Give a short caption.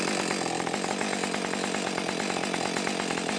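Two-stroke chainsaw cutting through a small conifer trunk.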